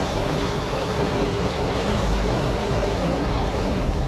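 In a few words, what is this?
ferry engine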